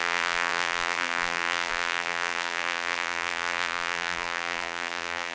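Audience applauding, a dense sustained clapping that slowly dies down toward the end.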